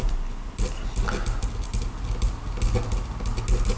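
A pen writing on a sheet of paper, with many short, irregular scratches and taps of the tip as words are written out.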